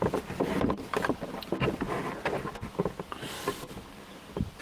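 Irregular light clicks and taps of a handheld camera being handled and adjusted, with a short rustle about three and a half seconds in.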